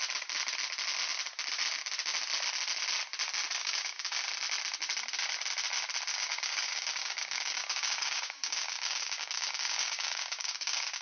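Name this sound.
firework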